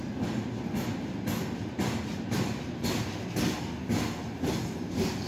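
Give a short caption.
Freight train of open gondola wagons rolling past close by: a steady heavy rumble with a fast, uneven clickety-clack of wheels over the rail joints.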